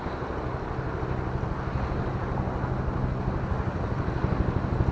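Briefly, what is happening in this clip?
A steady low engine drone, like a boat motor, under wind and surf sounds.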